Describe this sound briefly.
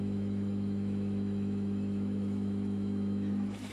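Industrial sewing machine running with a steady, even hum.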